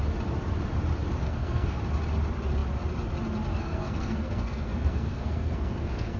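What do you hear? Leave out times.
Bus engine running under load while the bus drives along the road, heard from inside the passenger saloon.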